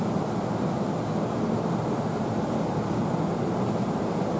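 Steady low rumble of an electric-locomotive-hauled E257 series train rolling away over the station tracks.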